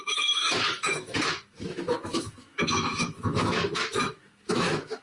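Steel shaft and flat-bar parts handled on a steel-topped workbench: metal clanks, scrapes and clatter in several bursts, some with a short metallic ring.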